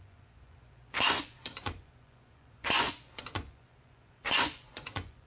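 Compressed-air blow gun fired three times, about a second and a half apart, into a homemade gas-key rig: each short, sharp blast of air shoots a wooden carrier out along a ball-bearing drawer slide, followed by a few quick clacks as the rubber bands snap it back.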